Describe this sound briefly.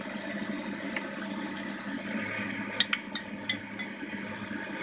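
Steady noise of a stovetop pot of broth simmering over the burner, with a few light clicks.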